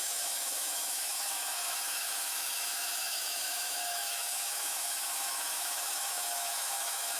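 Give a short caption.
Electric bench belt sander running steadily while a steel knife blade is ground against its abrasive belt to shape the bevels.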